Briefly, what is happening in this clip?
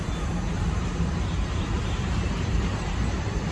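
Diesel locomotives idling in the distance.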